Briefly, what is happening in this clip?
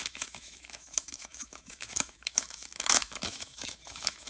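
A foil baseball card pack being torn open by hand.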